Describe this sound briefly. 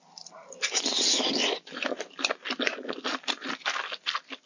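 Close-miked eating of malatang spicy hot pot.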